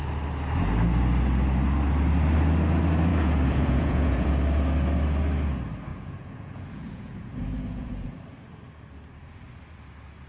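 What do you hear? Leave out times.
Nexter Titus 6x6 armoured vehicle's diesel engine on its Tatra chassis, revving loudly as the vehicle pulls away.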